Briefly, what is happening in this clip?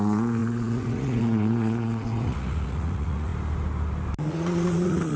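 Car engine pulling hard again and again.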